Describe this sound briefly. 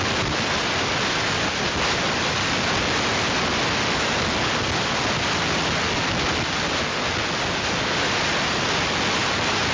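Loud, steady hiss of static with no speech and no tones. It holds an even level, with no rhythm or events.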